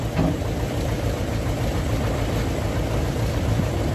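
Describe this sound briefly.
Front-loader tractor engine idling steadily.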